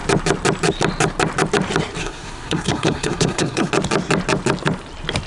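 A knife chopping rapidly on a wooden cutting board, about five strokes a second, with a short break about one and a half seconds in before the chopping resumes.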